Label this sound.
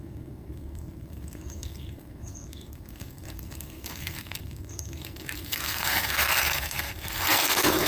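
rustling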